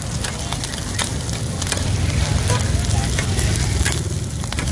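Corn kernels sizzling in a wide metal pan while a spatula stirs and tosses them, with frequent sharp clicks and scrapes of the spatula against the pan. A low rumble runs underneath.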